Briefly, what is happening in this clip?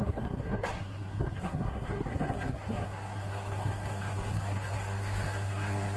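Truck-mounted borewell drilling rig running as it drills: a steady low engine drone with a continuous mechanical rattle over it.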